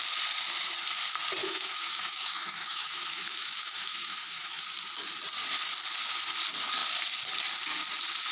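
Diced potatoes frying in hot oil in a metal karahi (wok): a steady sizzle as they are stirred and turned with a spatula.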